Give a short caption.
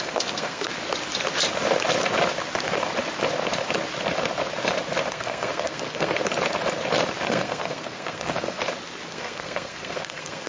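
Rain falling steadily.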